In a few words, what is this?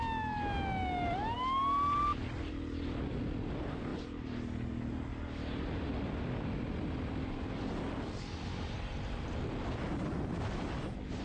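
dirt bike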